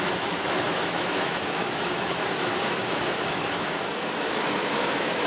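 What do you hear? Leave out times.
Metro-North electric commuter train braking to a stop.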